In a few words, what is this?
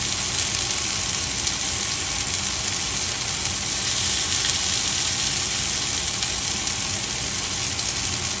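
frying pan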